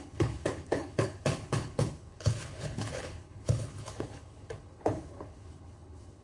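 Wire whisk clattering against the side of a metal pot as a sugar and butter mixture is beaten, about four strikes a second at first, then slower, stopping about five seconds in. A low steady hum runs underneath.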